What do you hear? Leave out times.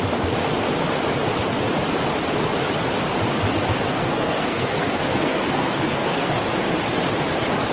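River water rushing over rocks in shallow rapids, a steady, unbroken rush.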